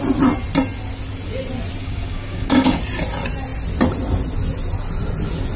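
Hot ghee frying with a soft steady sizzle in a metal kadhai, broken by a few sharp clicks of a metal slotted spoon and spatula knocking against the pan and each other as fried thekua are lifted out. The loudest clicks come nearly 3 seconds in and about 4 seconds in.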